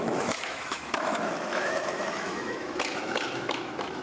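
Skateboard wheels rolling on concrete, with a string of sharp board clacks and knocks on and off the ledge.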